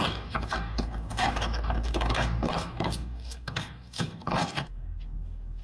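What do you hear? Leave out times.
Screwdriver scraping and picking at rusted steel and crumbling body filler on a car's rear wheel arch.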